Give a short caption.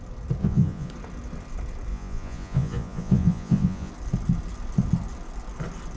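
Soft, irregular taps and thumps as a finger presses the membrane buttons on a Miller Dynasty 350 TIG welder's control panel, stepping through its settings.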